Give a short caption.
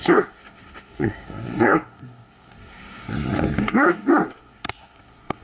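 Young Great Dane barking, about seven separate barks spaced irregularly.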